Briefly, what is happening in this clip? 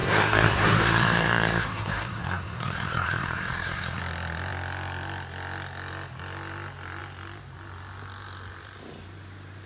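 Small single-cylinder four-stroke engines of two KXD 125 cc ATVs running under throttle, one after the other.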